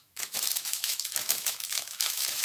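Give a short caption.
A strip of small clear plastic bags of diamond painting drills crinkling as it is handled.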